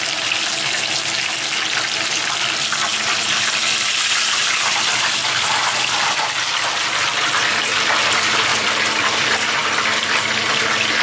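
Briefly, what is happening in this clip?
Tempura batter deep-frying in hot oil.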